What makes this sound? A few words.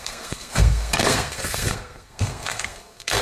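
cardboard box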